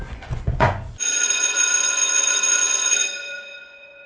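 A sharp knock about a second in, then a bright bell ringing for about two seconds and dying away.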